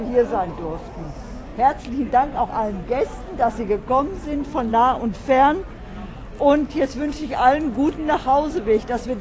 outside the VHS, Platz der Deutschen Einheit, Hamm, Germany - alarm raising events...
"Gewalt gegen Frauen" lokal und in anderen Ländern war das alamierende Thema des Abends. Ein Feueralarm ging los und schnitt die bereits pandemie-gerecht gekürzte Veranstaltung weiter ab; aber zum Glück war das Mikrofon dabei, um zumindest ein spontanes Live-Interview mit der noch nicht zu Wort-gekommenen Rednerin draussen vor dem Gebäude aufzuzeichnen, während gleichzeitig die Feuerwehr einmarschierte...
Nordrhein-Westfalen, Deutschland, 15 September 2020, 20:36